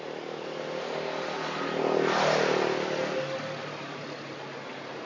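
A motor vehicle passing by: a steady engine hum that swells to its loudest about two seconds in and then fades.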